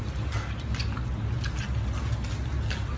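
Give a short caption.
Puppy sucking at a baby bottle, making faint irregular smacking clicks over a low steady hum.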